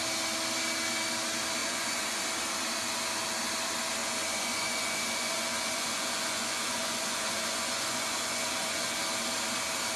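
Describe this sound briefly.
Bee vacuum running steadily while its hose nozzle is held against a cluster of honey bees, a constant motor hum with a steady whine.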